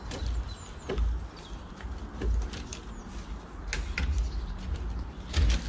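Low wind rumble on the camera microphone, with scattered sharp snaps and rustles of twigs and brush as someone moves through fallen branches, the loudest knock near the end.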